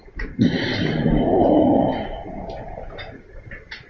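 A long breathy exhale lasting about a second and a half, starting just over half a second in, with faint light ticks before and after it.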